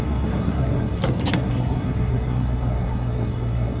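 Chevrolet El Camino's engine, fed by a freshly rebuilt Rochester Quadrajet four-barrel carburettor, idling steadily at a high idle with no throttle applied: the warm idle is set too high now that the vacuum leaks and blown gaskets are fixed. A couple of light clicks sound about one and a half seconds in.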